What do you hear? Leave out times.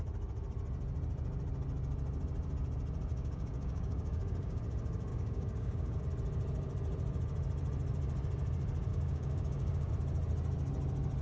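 Helicopter engine and rotor noise heard from inside the cabin: a loud, steady drone with a constant low hum that does not change.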